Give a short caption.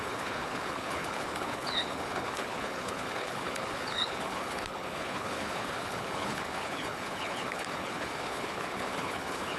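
Steady light rain pattering on wet grass, with scattered sharper drop ticks. A few short, faint, high chirps from birds come through it now and then.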